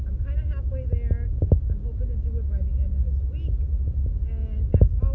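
Steady low rumble of road and engine noise inside a car's cabin while it is driven, with a person's voice over it and a few sharp knocks.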